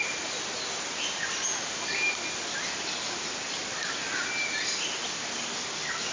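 Several birds chirping and giving short whistled notes at irregular intervals, over a steady background hiss.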